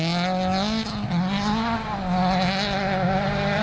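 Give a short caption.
Rally car engines at full throttle, the pitch climbing and dropping again and again as the drivers shift and lift.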